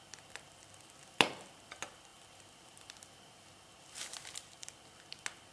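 Soft crinkling and squishing of a disposable plastic piping bag as cream is squeezed out, with scattered faint ticks and one sharp click a little under one and a half seconds in.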